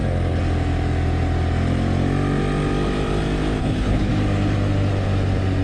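ATV engine running steadily while riding, its pitch drifting gently up and down.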